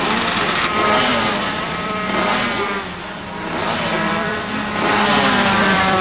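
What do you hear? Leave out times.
Several racing motorcycle engines revving and passing by, their pitches overlapping and gliding up and down.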